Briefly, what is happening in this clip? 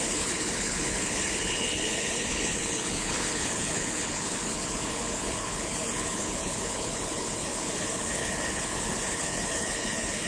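Fire trucks running their pumps with high-pressure water jets spraying from the hoses: a steady, loud rush and hiss over engine noise.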